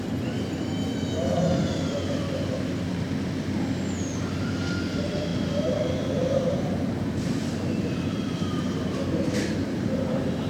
Soundscapes > Urban
Loud India (Baby don't cry)
bells, Hindu, Hinduism, Temple, Yoga